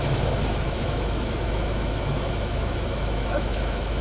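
Steady low rumble of road vehicles heard from inside a car stopped in traffic, with no distinct events.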